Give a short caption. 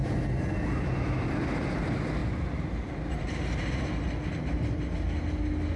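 Wicker Man wooden roller coaster trains rumbling along the wooden track, swelling and fading as they pass a few times, over a steady low drone.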